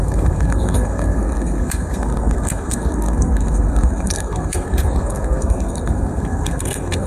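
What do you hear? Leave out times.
BBs being thumbed one at a time into the small magazine of an Academy Colt 25S spring airsoft pistol, each one going in with a sharp little click, the clicks coming at irregular intervals.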